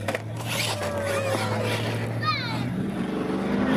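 Radio-controlled monster truck motors whining in quick rising and falling revs, with a couple of sharp knocks near the start.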